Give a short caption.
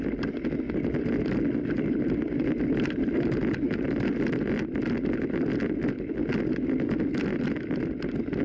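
A mountain bike being ridden over rough ground: a steady rumble of wind on the microphone and tyres on the trail, with constant small rattles and clicks from the bike.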